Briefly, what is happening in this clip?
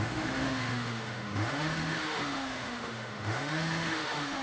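Yamaha Force 1 110cc two-stroke motorcycle engine revved through a chrome standard-racing exhaust: four quick throttle blips, each a sharp rise in pitch that falls back toward idle.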